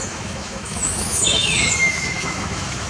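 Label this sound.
animal call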